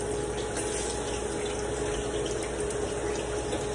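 Ripe plantain slices frying in oil in a pan, a steady sizzle, with a pot bubbling on the gas stove beside it. A steady hum runs underneath.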